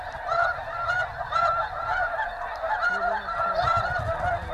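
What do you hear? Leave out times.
Dense chorus of snow geese calling, many overlapping honks repeating without a break.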